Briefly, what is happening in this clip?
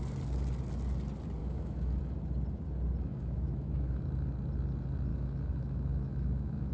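Steady low outdoor background rumble with no distinct event.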